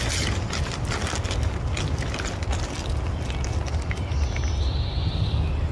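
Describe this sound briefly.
Nylon tent fabric rustling in scattered bursts as a folded Lightspeed pop-up changing-room tent is pulled out of its bag and handled, over a low steady rumble.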